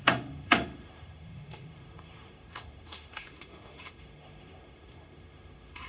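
Two sharp clanks about half a second in, then a run of small, light ticks of eggshell being cracked and picked off by hand.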